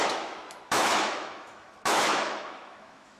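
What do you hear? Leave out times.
Springfield XD 9 mm semi-automatic pistol firing about twenty shots, some spaced out and some in quick strings, each with a long echoing decay in an indoor range.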